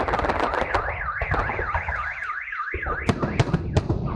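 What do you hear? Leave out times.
Fireworks display: aerial shells bursting overhead, loud sharp bangs in quick succession over continuous crackling, with a few short lulls.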